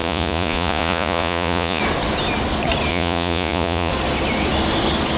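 Several small songbirds chirping and singing faintly in quick, slurred notes over a steady background hiss.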